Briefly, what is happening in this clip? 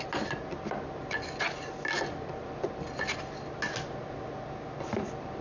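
Irregular knocks, taps and short scrapes of toy blocks being set down, pushed against a cardboard wall and slid across a tabletop, with a hand rubbing over the table surface. A faint steady hum runs underneath.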